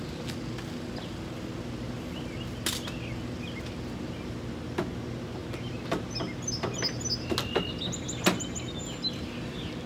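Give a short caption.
Grass catcher bag being fitted onto the back of a Honda HRX217 lawn mower: scattered light clicks and knocks as the bag frame is set into place.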